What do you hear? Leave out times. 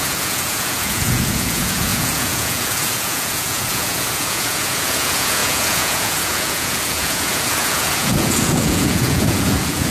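Rain falling steadily in a thunderstorm, with rolls of thunder rumbling several times.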